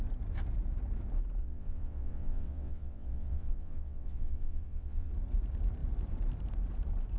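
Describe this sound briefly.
Car engine and tyre noise heard from inside the cabin while driving steadily: a continuous low rumble with a few faint clicks.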